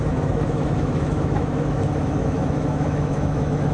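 Vehicle engine running at steady cruising speed of about 60 km/h, heard from inside the cabin as a constant low hum over road noise.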